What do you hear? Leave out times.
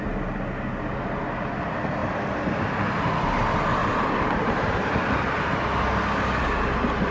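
Royal Navy Sea King Mk7 helicopter flying overhead, its rotor and engines making a steady rumbling drone.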